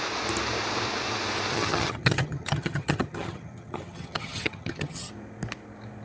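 A steady hiss that cuts off abruptly about two seconds in, followed by a run of irregular light clicks and taps, like typing.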